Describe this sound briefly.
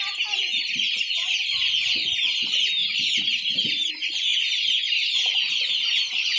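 A large flock of young chicks peeping without pause, a dense chorus of many overlapping high-pitched cheeps.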